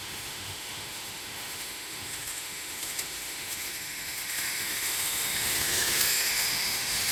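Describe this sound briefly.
Märklin HO model train running on metal M-track.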